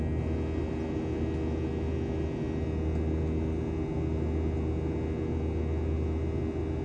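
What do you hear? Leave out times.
Boeing 737-800 cabin noise during the climb, heard at a window seat beside the CFM56-7B engine.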